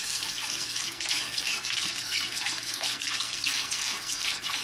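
Water running from a bathroom sink faucet into the basin, a steady hiss with uneven splashing.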